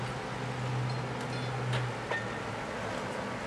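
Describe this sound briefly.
Heavy track-construction machinery running steadily.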